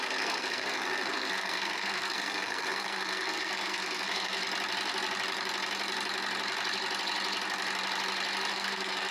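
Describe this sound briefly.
Small candle-heated hot-air Stirling engine running steadily, its piston and belt-driven flywheel and generator making an even, continuous mechanical sound.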